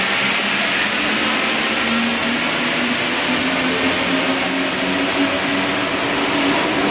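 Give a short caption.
Rubber-tyred Paris Métro train pulling out of the station: a loud steady rumble of tyres and running gear, with a motor whine whose pitch slowly rises as the train gathers speed.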